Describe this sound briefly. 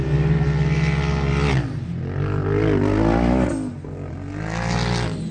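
Engines of several 1000cc side-by-side UTVs racing on a dirt track, revving hard and easing off as they pass, so the pitch keeps rising and falling.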